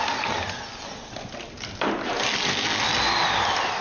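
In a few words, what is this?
power tool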